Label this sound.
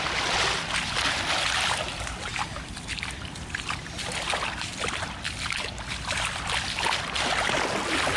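wading footsteps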